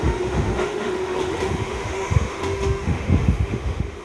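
Tobu 6050 series electric train running out of the station: a steady hum with rumbling wheel noise, fading away near the end as the last car leaves.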